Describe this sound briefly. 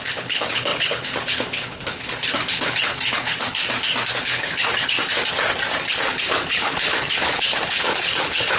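A handheld object shaken hard and fast, making a dense, continuous rattle.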